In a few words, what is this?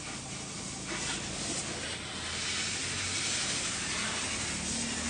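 water spray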